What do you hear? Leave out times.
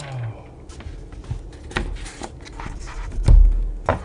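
Unboxing handling noise: an iPad Air's cardboard box being opened and its paper wrap rustled and peeled away.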